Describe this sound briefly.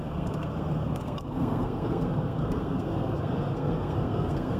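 Road noise inside a moving vehicle's cabin: steady engine and tyre noise with a low hum.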